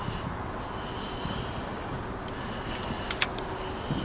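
Steady low rumble with a couple of faint clicks, about two and a half and three and a half seconds in, as the exhaust nuts on a Honda PCX125 scooter's manifold studs are turned off by hand.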